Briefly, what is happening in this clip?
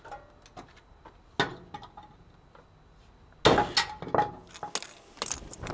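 Sledgehammer blows smashing open a burnt-out Electrolux motor on asphalt.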